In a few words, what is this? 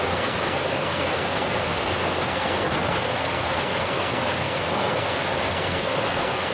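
background noise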